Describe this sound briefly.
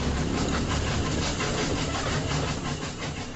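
A train runs with a rhythmic clatter and fades out.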